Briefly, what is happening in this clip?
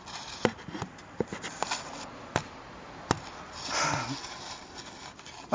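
Scattered light clicks and knocks of things being handled.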